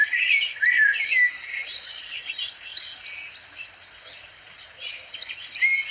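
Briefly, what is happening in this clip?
Background nature recording of birds chirping.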